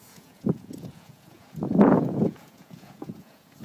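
A horse cantering over jumps on a sand arena: soft, muffled hoofbeats with a sharper knock just under half a second in. A brief, louder noise comes about one and a half seconds in.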